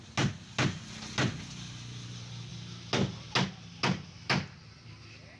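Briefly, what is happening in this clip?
Hammer driving nails into new wooden planks on a wooden boat's hull.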